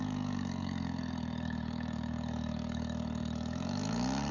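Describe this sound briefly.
Rotary engine of a Suzuki Sidekick running under load as it pulls away towing a jet boat on its trailer.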